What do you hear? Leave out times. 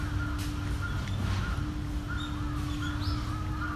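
Birds calling over and over in the background, over a steady low hum and rumble. A few sharp clicks come from a cat licking food from a small plastic bowl.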